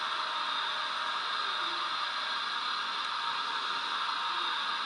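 Steady hiss of simulated steam from the Loksound sound decoder in an Oxford Rail Dean Goods model locomotive standing still, played through its small onboard speaker.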